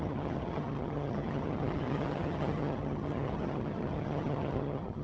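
Wind buffeting the camera microphone as the tandem pair glide under the open parachute: a steady, loud rushing that eases slightly near the end.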